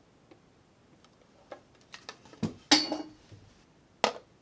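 Small clicks and knocks of cosmetic bottles, tubes and a lemon-patterned tray being handled, picked up and set down. The loudest knock comes about three seconds in, with another sharp one just past four seconds.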